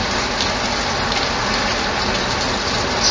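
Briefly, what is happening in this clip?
Steady rain falling, with water pouring and dripping off a roof edge.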